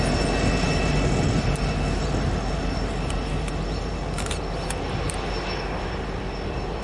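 Diesel-electric locomotive at the end of a loaded coal train running as it pulls away, its engine rumble and wheel-on-rail noise slowly fading, with a faint steady high whine and a few light clicks around the middle.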